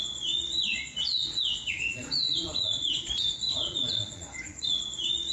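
Bird-like chirping: repeated short calls, each sliding down in pitch, about one a second, over a steady, fast-pulsing high trill.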